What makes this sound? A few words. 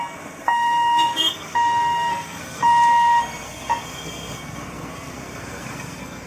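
level crossing alarm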